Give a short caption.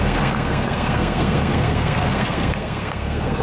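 Engine of a tractor-mounted olive trunk shaker running steadily, with repeated sharp clacks of long poles beating olive branches to knock the fruit down.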